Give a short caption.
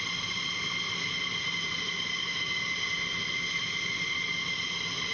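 Jet fighter's turbine engine running steadily on the ground, a high whine holding at several fixed pitches.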